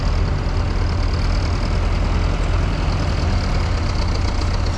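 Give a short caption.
Backhoe loader's diesel engine running steadily, heard close up, with a strong low rumble while it loads dirt into a tractor trolley.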